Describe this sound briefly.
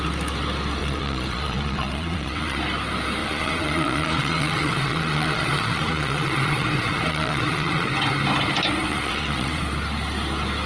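Caterpillar tracked excavator working, its diesel engine running steadily and pulling harder for stretches as the boom swings and the bucket digs.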